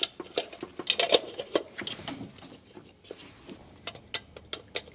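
Scattered light clicks and metallic taps with some rubbing, from screwdriver work on a newly installed HEI distributor as it is wired up and its parts are tightened down. The loudest click comes right at the start.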